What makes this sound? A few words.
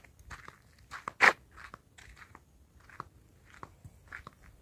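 footsteps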